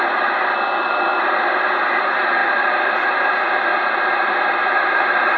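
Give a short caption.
Kenwood 2 m all-mode transceiver in USB receiving the FUNcube satellite's telemetry downlink near 145.935 MHz.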